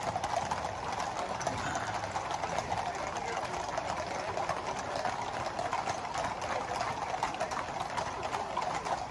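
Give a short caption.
Many horses walking in a procession on a tarmac road, their hooves making a dense, continuous clip-clop clatter that never stops.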